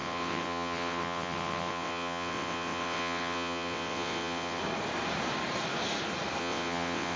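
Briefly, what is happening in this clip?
Twin jet engines of an ANA Boeing 767-300ER at takeoff thrust, through the takeoff roll, lift-off and climb-out.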